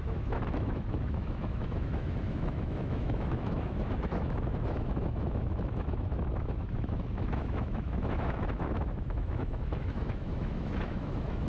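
Steady, heavy wind buffeting on the microphone of a camera riding on a motorbike at road-cycling speed, about 40 km/h.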